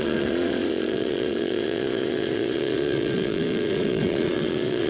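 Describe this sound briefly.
Small dirt bike engine running at a steady speed while being ridden slowly across a grass field.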